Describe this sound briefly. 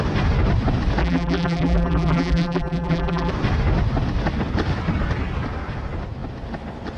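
Wind buffeting the microphone over the rush of breaking surf.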